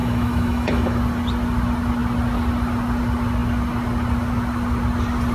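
Steady low mechanical hum at one fixed pitch, with a single sharp click about half a second in.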